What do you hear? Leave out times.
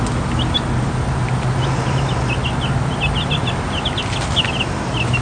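Young chicks peeping.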